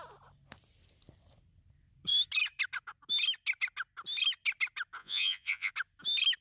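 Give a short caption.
Grey francolin calling.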